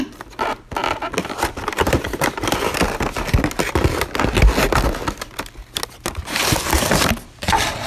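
Hands opening a Gemini Jets diecast model box: cardboard packaging rustling and scraping, with scattered clicks and a dull thump about four seconds in.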